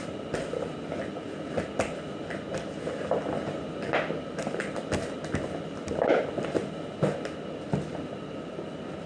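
Hands kneading soft, sticky pizza dough on a plastic sheet: irregular slaps, squelches and taps as the dough is pulled up and pressed down, the loudest slap about five and a half seconds in.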